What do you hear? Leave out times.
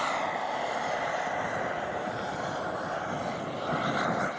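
The I-Jet Black Mamba 140 turbine of a large model jet running as the jet climbs out after takeoff. It makes a steady rushing jet noise that slowly fades as the aircraft flies away.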